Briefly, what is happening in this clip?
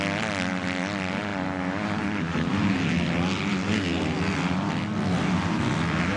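Several motocross bikes racing past on a dirt track, their engines revving up and falling back over and over as the riders accelerate, jump and shift through the corners.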